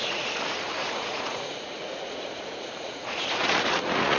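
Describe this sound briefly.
Edges carving downhill turns on packed snow.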